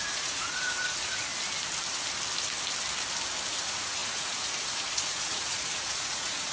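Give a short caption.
Steady, even hiss.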